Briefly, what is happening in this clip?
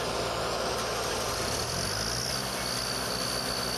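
Engine of a Bomford Turner Flailbot remote-controlled tracked bank mower running loudly.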